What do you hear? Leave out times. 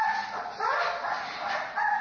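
Great Dane puppies whimpering and yipping: a near-continuous run of short, high-pitched cries.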